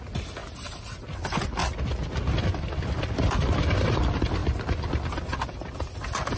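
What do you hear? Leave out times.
Handling noises: scattered scrapes, clicks and knocks of objects being moved about.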